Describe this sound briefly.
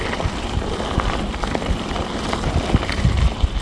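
Mountain bike riding down a gravel track: a steady crunch and rumble of tyres on loose gravel, with frequent clicks and knocks as the bike jolts over stones.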